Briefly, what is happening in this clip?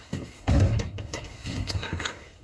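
Metal hand tools clanking and knocking against a boiler's gas valve and piping.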